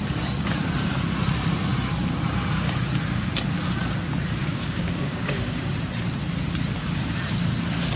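Steady outdoor background noise with a low hum and a few faint clicks.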